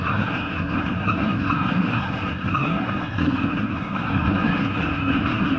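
Four-wheeled horse-drawn marathon carriage rolling over sand footing behind a trotting horse: a steady rumble and rattle of wheels and carriage, with a few sharp clinks.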